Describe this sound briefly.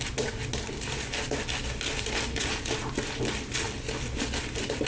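Boar-bristle shaving brush working shave soap lather on the face.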